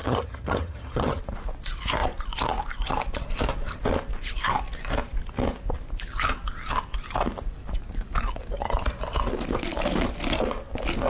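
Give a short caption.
Hard clear ice being bitten and chewed close to a microphone: a steady run of sharp, rapid crunches and cracks.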